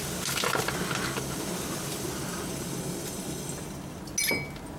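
Spoon clicking against a mug while sugar is added to tea, a few small ticks at first, then one sharp ringing clink near the end.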